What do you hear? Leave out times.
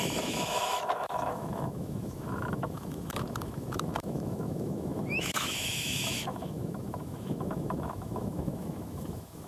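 An eagle calling from the nest.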